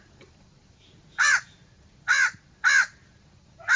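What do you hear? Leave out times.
House crow cawing: about ten short, loud caws in bouts.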